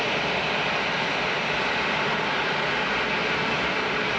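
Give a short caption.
Boeing 737-800's two CFM56-7B turbofan engines running at taxi thrust: a loud, steady jet whine and rush as the airliner starts to taxi.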